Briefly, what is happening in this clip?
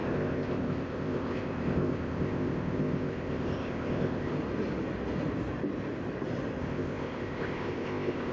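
Freight train passing at speed: boxcars and tank cars of a CN manifest train rolling by, a steady loud rumble of steel wheels on rail.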